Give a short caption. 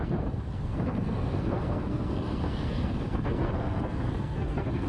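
Wind buffeting the rider's microphone at road speed over the steady drone of a Keeway CR152's 150cc single-cylinder engine and tyre noise.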